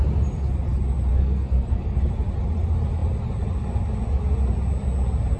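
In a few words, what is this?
traffic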